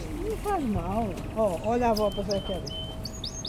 The Birds Fair in Porto.
The last vendors are packing bird cages into a truck.
Zoom H4n
Porto, Portugal, 14 December